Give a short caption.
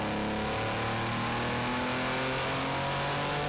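Turbocharged BMW E36 M3 straight-six making two full-throttle pulls under load on a hub dyno.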